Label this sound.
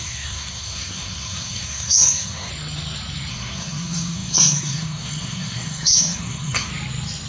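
bird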